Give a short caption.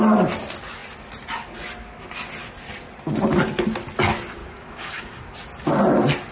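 Yorkshire terrier growling and barking in short bursts as it wrestles a stuffed chipmunk toy.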